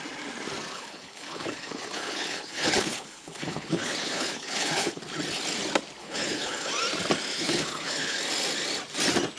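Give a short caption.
Electric motors and gear trains of two RC rock crawlers, a Redcat Gen8 Scout II and a Traxxas TRX-4 Sport, whining in stop-start bursts that rise and fall with the throttle as they crawl over rock.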